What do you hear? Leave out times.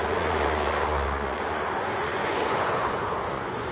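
Diesel engines of Volvo articulated dump trucks and a tracked excavator working an earthmoving site.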